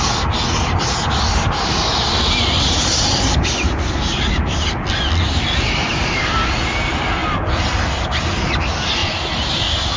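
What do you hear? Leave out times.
Foam applicator sponge rubbing steadily over textured black plastic wheel-arch trim as a trim coating is worked into it, a continuous scrubbing noise.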